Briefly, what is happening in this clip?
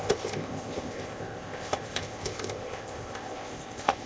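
HPD 250 single-pad wet wipe packing machine running.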